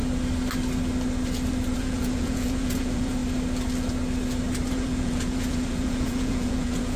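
Steady low hum of a parked semi truck's diesel engine idling, with one constant drone tone over a low rumble. A light click about half a second in.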